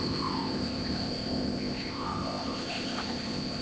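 Insects droning steadily at one high pitch, over a low rushing noise, with a few faint short chirps.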